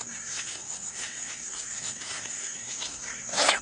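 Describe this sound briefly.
Steady high-pitched buzzing of insects in the undergrowth.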